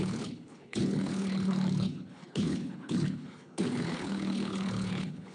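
A man imitating a rotary telephone dial with his voice, close on a microphone: about six buzzing, rattling whirrs in a row, most about a second long, separated by short gaps, like the dial spinning back after each digit.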